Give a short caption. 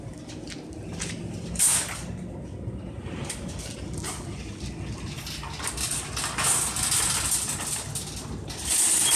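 Wire shopping cart rattling and jingling as it is pushed over a hard store floor.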